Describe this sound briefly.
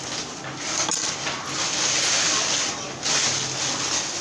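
Chopped onion sizzling in hot oil in a kadai, a steady hiss with a few sharp clicks.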